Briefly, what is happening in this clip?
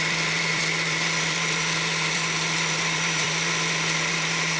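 Countertop blender running steadily, grinding a roasted-tomato and chile salsa.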